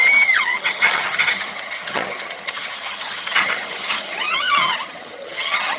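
Newborn kittens mewing in thin, high squeaks that rise and fall: one call at the start, a cluster of shorter cries about four and a half seconds in, and one more a second later. Soft rustling of the cloth they lie on comes in between the calls.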